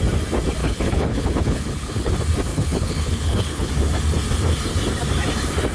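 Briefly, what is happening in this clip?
Thai longtail boat under way: the engine's steady low drone, mixed with wind and rushing water.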